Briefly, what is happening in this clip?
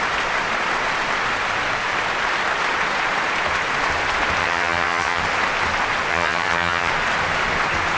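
Large audience in a concert hall applauding.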